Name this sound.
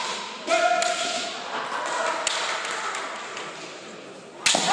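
kendo sparring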